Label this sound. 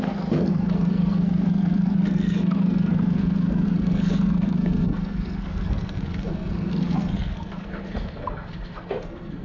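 outboard motor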